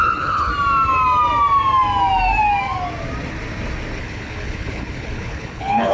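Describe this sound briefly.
Two fire engine sirens wailing together, each in slow rising and falling sweeps that overlap.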